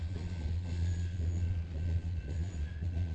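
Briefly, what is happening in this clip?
Union Pacific freight train's cars rolling past: a continuous low rumble of wheels on rail, with a thin steady high tone above it.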